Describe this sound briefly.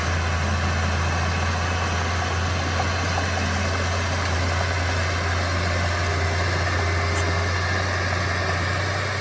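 Diesel engine of a Komatsu D31P crawler bulldozer running steadily, a low even drone that dips briefly a few times.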